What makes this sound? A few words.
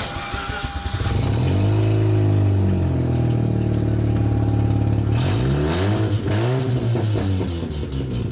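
car engine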